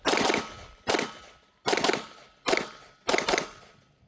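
Archon Type B 9mm pistol being fired: about six shots at a steady pace, roughly one every three-quarters of a second, each with a short echo trailing off.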